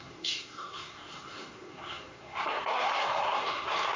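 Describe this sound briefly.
Close-miked chewing of French fries.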